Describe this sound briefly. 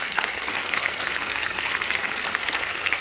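Large arena audience applauding steadily, a dense, even crackle of many hands that does not let up.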